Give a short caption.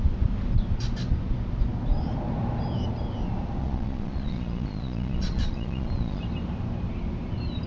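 Small birds chirping in short, quick phrases, one of them repeating a rapid run of rising notes. A steady low outdoor rumble runs underneath, with a few faint clicks.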